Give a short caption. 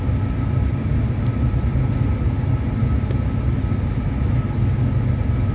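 Steady low hum of a stationary E6 series Shinkansen car's interior, from its air conditioning and onboard equipment.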